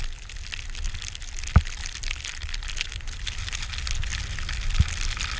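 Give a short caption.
Skis sliding and hissing through fresh powder snow, with wind rumbling on the microphone and a few sharp knocks.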